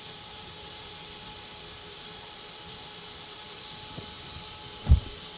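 Steady hiss with two faint steady hum tones. A single dull metal thump about five seconds in, with a few light knocks, as the block is set and clamped in the Lang Makro-Grip machine vise.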